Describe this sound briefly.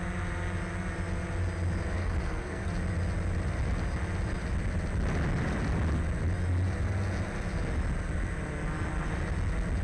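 Radio-controlled model car driving over a concrete parking deck, heard close up from a camera mounted on the car: a loud, steady rumble of motor, drivetrain and tyres, with a motor whine that shifts in pitch as the throttle changes.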